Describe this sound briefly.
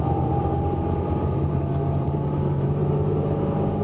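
A New Flyer XD40 transit bus heard from inside the cabin at highway speed: its Cummins ISL9 inline-six diesel and Allison WB-400R automatic transmission running steadily under road and tyre noise.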